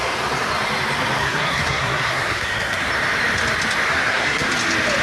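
Model trains running on a layout: a steady rumble and whir of the trains on the track, with light clicking from about two seconds in.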